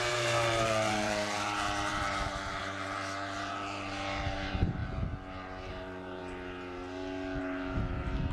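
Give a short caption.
EF Extra 300 model aerobatic plane's 50cc two-stroke gas engine and propeller in flight.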